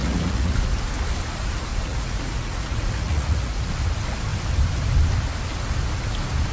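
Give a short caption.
Steady rain hiss with low rolls of thunder.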